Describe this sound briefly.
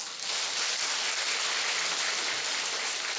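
A large congregation applauding. After a brief hush.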